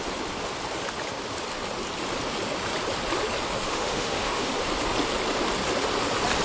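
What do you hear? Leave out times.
Fast-flowing stream water rushing steadily.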